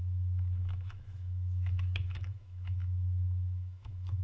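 Computer keyboard typing: a scattered handful of separate keystrokes as a short file name is typed. Under it runs a steady low electrical hum.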